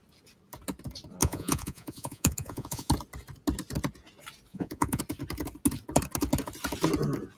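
Computer keyboard being typed on: quick, irregular keystroke clicks that begin about a second in.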